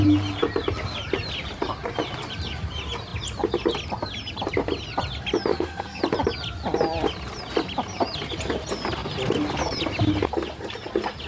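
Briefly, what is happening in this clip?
Ducklings peeping continuously in many short, quick chirps, with light ticks of their bills pecking feed off a plastic toy truck bed.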